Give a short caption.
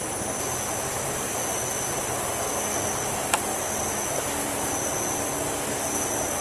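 Steady chorus of tropical forest insects: several shrill, unbroken high tones held together.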